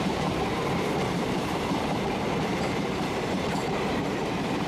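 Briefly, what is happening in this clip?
Express train's passenger coaches rolling past close by, wheels clattering over the rail joints in a steady, loud rumble.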